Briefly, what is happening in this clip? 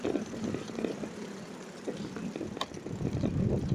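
A bicycle ridden over paving slabs, rattling and knocking over the joints, against city traffic.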